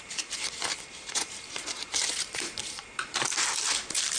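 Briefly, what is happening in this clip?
Trading cards being handled and flipped, with light scattered clicks of card stock.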